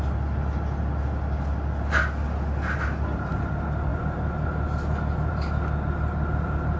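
Train running noise: a steady low rumble with two short high squeaks about two and three seconds in, then a steady high whine.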